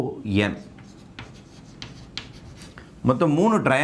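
Chalk writing on a blackboard: a run of short, scratchy strokes between about one and three seconds in, with a man's voice just before and after.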